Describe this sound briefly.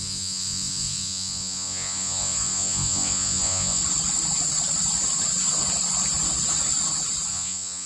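Steady chorus of insects, a continuous high trilling.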